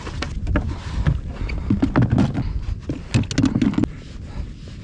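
Fishing reels and rigs being taken off the rods and stowed in a kayak's tackle pod: a run of sharp knocks and clicks, in one cluster about two seconds in and another about three and a half seconds in.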